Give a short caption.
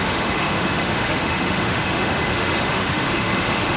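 Steady, even rumble of heavy vehicle engines and a freight train at a rail crossing, with a faint steady high tone.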